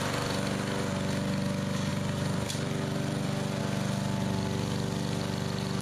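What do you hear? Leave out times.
Small gasoline lawn mower engine running steadily on a radio-controlled robot mower as it mows grass.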